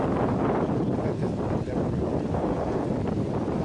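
Strong wind buffeting the camera's microphone: a steady, loud rushing rumble with no distinct events.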